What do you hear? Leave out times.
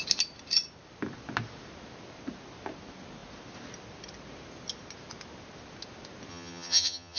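Metal parts of field-stripped Ruger LCP and Kel-Tec P3AT .380 pocket pistols clicking and clinking as they are picked up and handled on a tabletop.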